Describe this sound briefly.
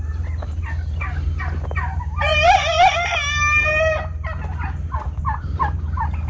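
Domestic turkeys calling.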